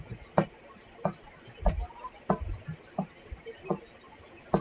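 A stylus tapping and writing on a tablet screen, making sharp clicks about every two-thirds of a second, with a couple of duller knocks around two seconds in.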